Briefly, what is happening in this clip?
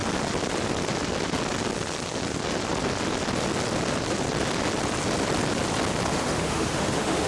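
Loud, steady rush of wind on the microphone mixed with a racing vehicle's engine running at speed.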